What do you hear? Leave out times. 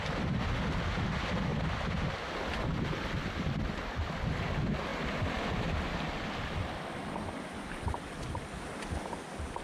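Small waves washing up a sandy beach and over flat rocks, with gusty wind buffeting the microphone.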